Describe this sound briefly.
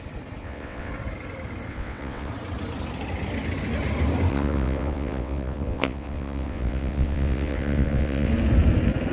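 Outdoor vehicle and street noise with wind rumbling on the microphone while moving.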